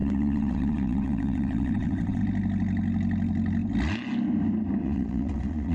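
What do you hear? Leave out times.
Chevrolet Camaro SS 1LE's 6.2-litre V8 idling just after a warm start, heard from behind through its MBRP axle-back exhaust.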